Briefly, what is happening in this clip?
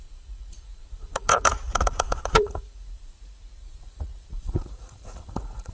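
Wire birdcage rattling.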